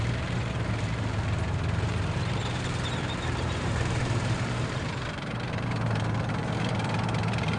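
A tank's engine running with a steady low hum.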